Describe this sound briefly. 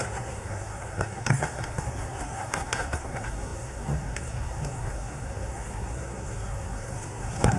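Short plastic clicks and knocks from a Walkera Devo 7E transmitter's case being handled and closed up, in scattered clusters over a steady background hum.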